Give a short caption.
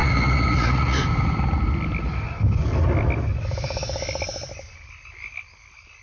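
Frogs croaking in a swamp ambience as the trailer's sound dies away.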